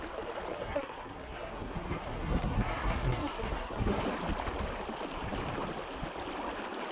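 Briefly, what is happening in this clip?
Steady rush of a salmon brook's flowing water.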